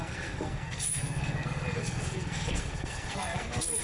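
Street sounds around a walking captive elephant: background voices over a low steady engine hum, with a few sharp metallic clinks from the elephant's leg chains as it steps.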